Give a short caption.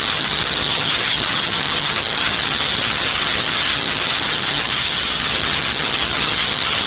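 Steady heavy rain pouring onto tree leaves, lawn and garden plants, a dense even hiss with no thunder.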